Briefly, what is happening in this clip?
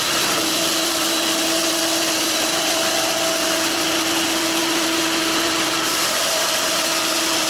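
Cook's band sawmill running under load as its blade cuts through a log: a steady machine drone with a steady humming tone.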